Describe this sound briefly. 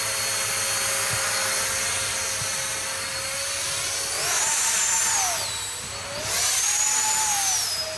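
Electric ducted fan of a scratch-built RC jet whining at high pitch.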